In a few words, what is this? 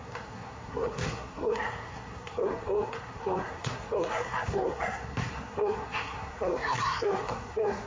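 dog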